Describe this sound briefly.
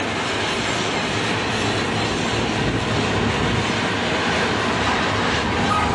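Double-stack container train's well cars rolling past, with a steady loud noise of steel wheels on rail.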